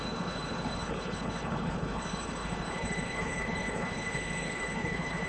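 Steady low hum and hiss, with faint thin high-pitched tones that come and go.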